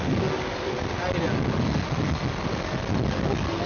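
Wind rumbling across the microphone of the ride capsule's onboard camera, with indistinct voices underneath.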